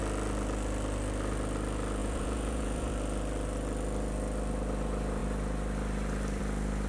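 Small wooden tour boat's engine running steadily under way, with the wash of water along the hull.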